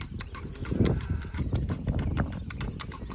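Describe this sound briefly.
Paso Fino horse's hooves hitting pavement in its rapid, even four-beat gait.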